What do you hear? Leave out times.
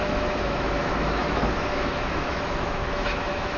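Hitachi Zaxis 225USR LC tracked excavator working: its diesel engine runs steadily under load with the hydraulics as it swings, digs and dumps soil, with a few faint knocks.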